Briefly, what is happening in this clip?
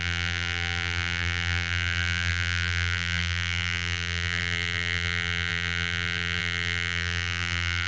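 Polaris SKS 700 snowmobile's two-stroke twin engine revving in rising-and-falling swells.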